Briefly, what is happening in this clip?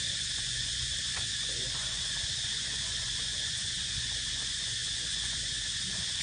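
Steady chorus of insects, a continuous high buzzing drone that holds level throughout.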